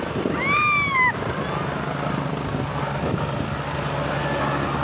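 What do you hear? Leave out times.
Helicopter rotors and turbine engine running close by, a steady loud noise with the rotor wash blowing across the microphone.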